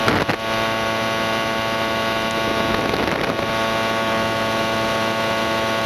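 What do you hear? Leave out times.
Doodlebug powered hang glider's small two-stroke engine and propeller running steadily in cruising flight, one unchanging drone.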